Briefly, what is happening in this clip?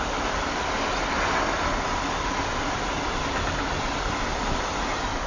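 Empty ore train's bogie hopper wagons rolling past close by: a steady rushing noise of steel wheels on the rails with a faint steady whine.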